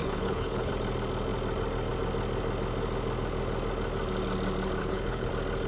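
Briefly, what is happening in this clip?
A vehicle engine idling steadily at an unchanging pitch.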